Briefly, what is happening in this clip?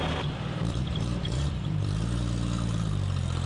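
Old pickup truck engine idling.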